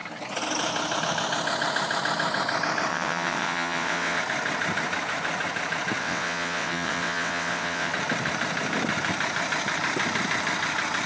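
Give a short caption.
A Deutz AX 100 tractor's air-cooled diesel engine running as the tractor drives about.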